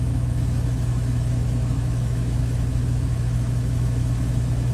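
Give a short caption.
A steady low mechanical hum, like a motor or fan running.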